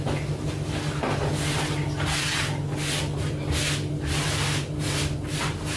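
Cloth wiping a wooden chopping board in a run of quick rubbing strokes, starting about one and a half seconds in. A steady low hum runs underneath.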